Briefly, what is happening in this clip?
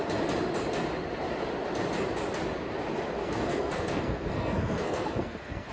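New York City Subway R160 train accelerating out of the station. The electric propulsion whine holds a steady tone.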